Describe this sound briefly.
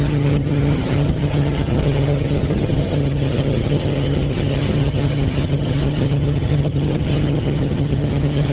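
Ducati Diavel's L-twin engine running in city traffic as heard from on the bike, its note rising and falling with the throttle several times as it pulls away and slows.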